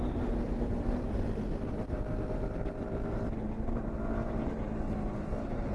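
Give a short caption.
Motorcycle engine running under way, its pitch shifting up and down several times as the bike changes speed and gear, over steady rushing wind noise on the microphone.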